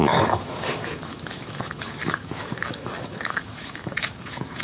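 Cavalier King Charles Spaniel licking and gnawing at frozen food in a silicone slow-feeder toy: a run of small wet licks, smacks and crunchy bites, irregular and quiet, after a brief louder sound at the very start.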